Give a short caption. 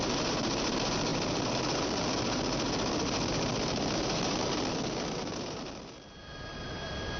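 A helicopter running close by on the ground: a loud, steady roar of turbine and rotor, with the rotor wash buffeting the microphone.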